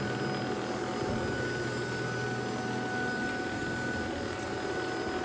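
Hoover Evolve cordless stick vacuum running steadily as it is pushed across a tile floor picking up rock salt: an even rush of air with a steady high motor whine.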